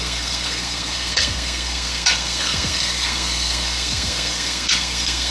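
Steak sizzling steadily as it fries in a pan with butter and oil, with three sharp clicks, about a second and a half, two and a half and five seconds in.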